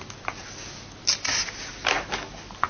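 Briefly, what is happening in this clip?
Paper comic book pages turned and pressed flat by hand.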